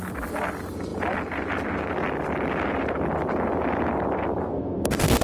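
Wind buffeting an outdoor microphone: a rough, crackling rumble that grows louder through the middle, cut off by a short, loud rush about four and a half seconds in.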